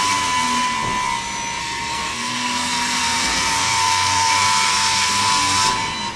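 The robotic blimp's small propeller motors whining steadily as it is steered, cutting off sharply about a second before the end.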